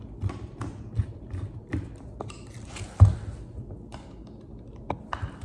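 Handling noises while a pylon tube is fixed onto a prosthetic foot's adapter: scattered small metal clicks and knocks of a hex key and the tube clamp, with a dull thump a little past two and a half seconds in and the plastic wrapping on the foot crinkling as it is lifted.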